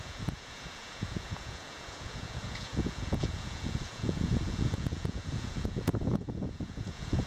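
Wind buffeting the microphone: a gusty low rumble that rises and falls unevenly.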